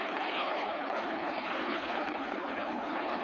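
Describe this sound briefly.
McDonnell Douglas MD-82 airliner's rear-mounted Pratt & Whitney JT8D turbofan engines, loud and steady as the jet rolls along the runway past the listener.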